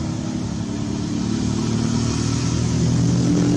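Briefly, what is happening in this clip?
A motor engine running.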